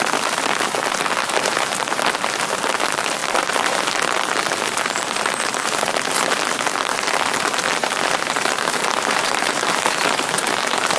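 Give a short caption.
Steady rain falling, a dense patter of many small drops striking surfaces with no pause.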